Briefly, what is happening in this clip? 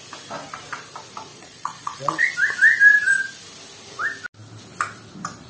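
African grey parrot whistling.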